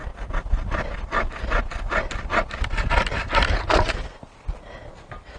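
Folding hand saw cutting through a thick branch with quick, rapid back-and-forth strokes, ending in a loud crack of the wood about four seconds in as the cut goes through.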